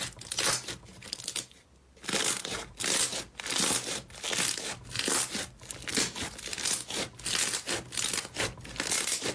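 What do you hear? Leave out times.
Hands squeezing and folding glossy slime.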